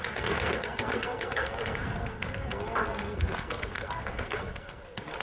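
Paintball markers firing in quick, irregular strings of sharp pops, with players' voices calling out in the background.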